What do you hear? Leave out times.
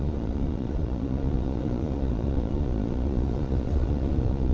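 A car driving at a steady speed, heard from inside the cabin: a steady, low road and engine rumble.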